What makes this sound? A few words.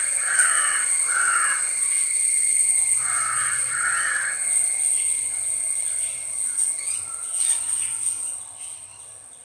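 crow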